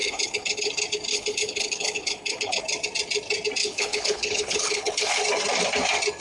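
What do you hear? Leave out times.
Wet gill net being hauled by hand over the bow of a metal boat: a fine, steady patter of small ticks and drips.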